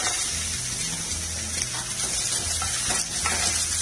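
Chopped onion sizzling as it hits hot oil in a nonstick pan, with a spatula scraping and stirring it a few times.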